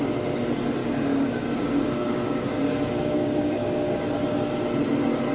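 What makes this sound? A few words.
carpet agitator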